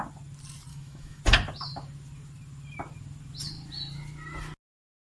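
Birds chirping, a short high two-note call three times, over a low steady hum, with a loud thud about one and a half seconds in and a few lighter knocks. The sound cuts off just before the end.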